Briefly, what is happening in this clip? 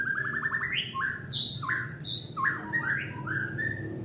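White-rumped shama (long-tailed murai batu) singing: a varied run of short whistled notes that slide up and down, mixed with short harsh notes.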